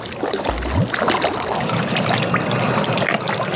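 Shallow water splashing and sloshing as a big jack crevalle thrashes at the bank while being landed, with a few sharp knocks.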